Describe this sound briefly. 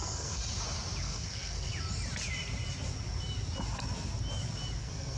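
Forest ambience: a steady high-pitched insect drone.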